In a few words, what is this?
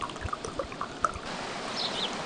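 pouring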